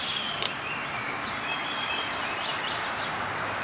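Birds singing in woodland over a steady outdoor background hiss, with short high chirps and whistles scattered through.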